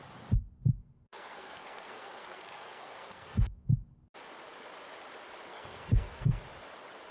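A slow heartbeat: four deep double thumps, one pair every two to three seconds, louder than everything else. Under it runs the steady rush of a shallow stream over rocks, which cuts out briefly twice.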